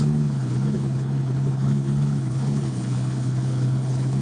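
Off-road 4x4's engine running steadily as the vehicle drives, heard from inside the cab: a steady drone that drops slightly in pitch within the first second, then holds even.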